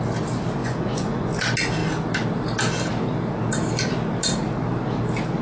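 Metal spoon and fork clinking and scraping against a plate while eating: about half a dozen sharp clinks in the middle of the stretch, the loudest about one and a half seconds in, over a steady low background hum.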